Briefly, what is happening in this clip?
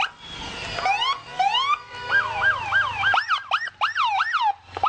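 Police escort sirens.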